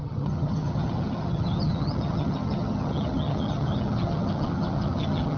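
Songbirds chirping and trilling in short high phrases over a steady low drone, the engine of a cargo barge passing on the river.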